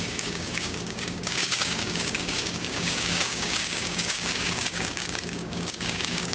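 Clear plastic packaging and small bags of diamond painting drills crinkling as they are handled and sorted: a dense, continuous rustle of many small crackles.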